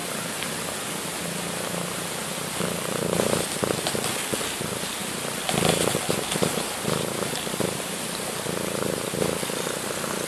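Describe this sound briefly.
Domestic cat purring close to the microphone.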